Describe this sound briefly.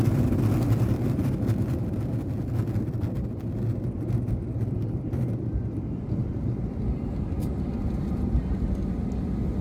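Airbus A320's jet engines in reverse thrust during the landing rollout, a loud steady rumble heard from inside the cabin.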